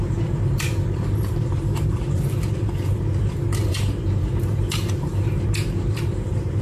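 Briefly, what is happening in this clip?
Close-up eating sounds: chewing and crunching mouthfuls of food, starting with a bite into a raw green chili.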